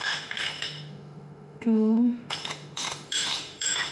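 A metal spoon clinks and scrapes against a nearly empty sugar container, scooping out the last of the sugar. It makes a quick run of sharp clinks with a bright ring.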